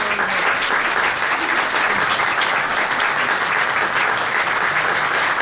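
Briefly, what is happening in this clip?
Audience applauding.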